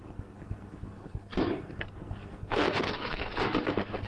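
A man laughing manically in sharp, breathy bursts: one sudden burst about one and a half seconds in, then a rapid run of laughs a second later. A steady low electrical hum runs underneath.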